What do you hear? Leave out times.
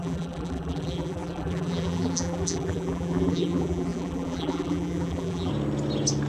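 Small birds chirping now and then in short, sharp notes over a low outdoor background, with the hoofbeats of a horse trotting on arena sand.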